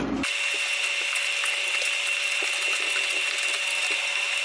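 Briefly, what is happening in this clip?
A spatula stirring crabs, shrimp and mussels in a frying pan: clicking and scraping over a low hum as the seafood cooks.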